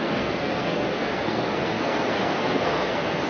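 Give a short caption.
Ocean surf breaking and washing up a sand beach: a steady rush of water that swells and eases gently as each wave comes in.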